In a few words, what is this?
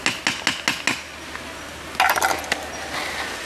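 knife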